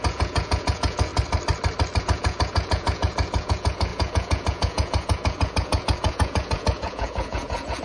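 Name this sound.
stationary engine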